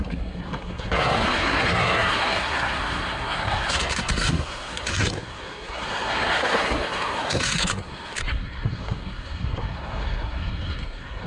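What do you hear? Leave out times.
Wind rumbling on the microphone over river water rushing around a paddled inflatable kayak.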